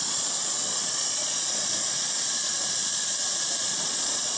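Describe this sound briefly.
Belt-driven single-screw fish feed pellet extruder running under load, making a steady hissing whine with a few steady tones in it.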